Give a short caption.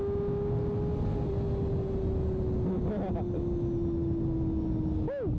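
Kawasaki ZX-6R inline-four sport bike engine at highway cruising revs under a steady rush of wind.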